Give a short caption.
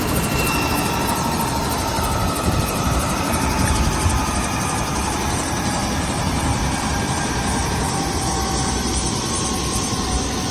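Airbus H135 twin-turbine helicopter winding down after engine shutdown: a turbine whine slowly falling in pitch over the steady rush of the still-turning main rotor, gradually getting a little quieter.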